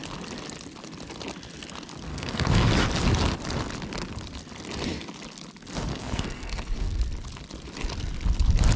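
Crinkling, crunching rustle, with wind gusting on the microphone about three seconds in and again near the end.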